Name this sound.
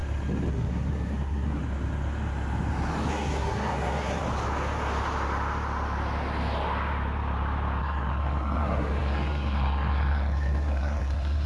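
motorcycle engine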